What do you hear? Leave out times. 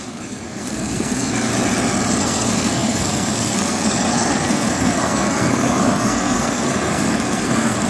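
Brazing torch flame hissing steadily as it heats a copper joint to braze a refrigerant leak on a window air conditioner.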